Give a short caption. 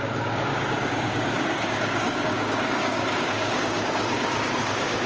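Engines of two GE C30 diesel-electric locomotives rumbling steadily and growing louder as the freight train approaches.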